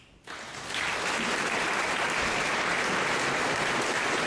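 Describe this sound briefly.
Audience applause.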